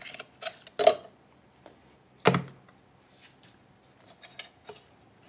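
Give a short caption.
Scattered light clicks and metal clinks from the parts of a 1920 Remington pump-action .22 gallery rifle as its forend and action slide are worked along the barrel and taken off.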